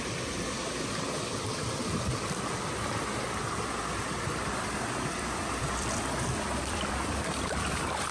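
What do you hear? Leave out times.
A small stream rushing and splashing over rocks, growing steadily louder.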